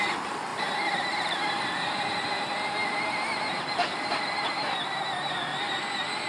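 Battery-powered ride-on toy tractor running across grass, its electric motor and gearbox giving a steady whine that wavers slightly in pitch. There is a sharp click about four seconds in and another near the end.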